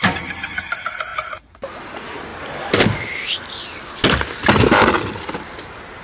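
A scooter crash on concrete at a skatepark: a sharp knock about two and a half seconds in, then a louder clatter of hard knocks a little over three and a half seconds in as the scooter and its rider hit the ground.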